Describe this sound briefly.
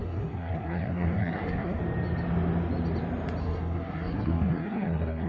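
Roosters crowing, three drawn-out crows spread through the stretch, over a steady low hum.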